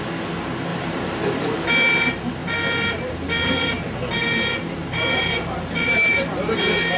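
A horn beeping seven times in a steady rhythm, short pulses a little under a second apart, starting about one and a half seconds in, over the talk and bustle of a group of people.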